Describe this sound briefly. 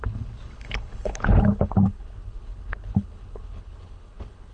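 Muffled underwater knocks, clicks and gurgles picked up by a submerged camera, over a steady low rumble of moving water.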